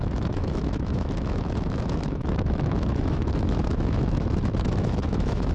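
Wind blowing across the microphone: a steady, low rumbling noise with no distinct events.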